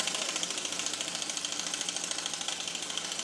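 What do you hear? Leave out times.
Pneumatic impact wrench hammering steadily, driving the bolts of the bolted rim ring on a large low-pressure off-road tyre. A fast, even rattle that starts a moment in and runs without a break.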